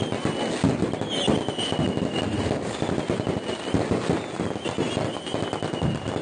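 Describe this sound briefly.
Fireworks display: a dense, continuous barrage of aerial shell bursts and crackling stars, many sharp bangs and pops overlapping.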